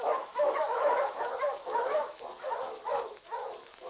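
Sled dogs barking, many short barks overlapping one another, thinning out near the end.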